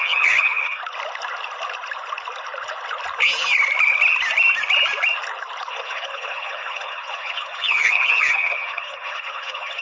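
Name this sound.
thrush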